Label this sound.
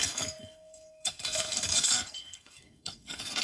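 hoe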